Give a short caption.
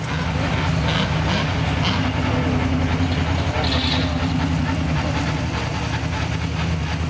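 Lola T70 Mk3B's 5-litre Chevrolet V8 running loud at low, steady revs as the car crawls along the pit lane.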